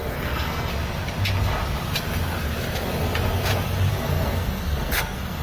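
A steady low rumble with four sharp metallic clinks, about a second apart, as a motorized bike's two-stroke exhaust pipe and a gas torch are handled on a concrete floor.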